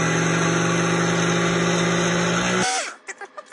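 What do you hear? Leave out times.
Cuisinart countertop blender with a glass jar packed with frozen banana chunks, run in two pulses.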